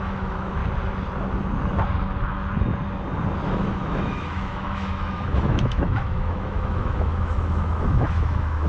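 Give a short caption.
Wind and road noise from riding a bicycle, with the steady low hum of idling semi-truck engines parked along the road.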